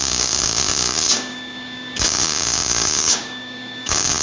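MIG (wire-feed) welder arc running in three bursts of about a second each, starting and stopping abruptly with short pauses between. These are short stitch welds across a gap in a steel tube joint.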